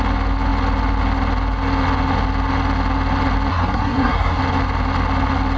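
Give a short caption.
Open-frame ultralight aircraft's engine and propeller running steadily in flight, with a rush of wind over the open airframe and the camera.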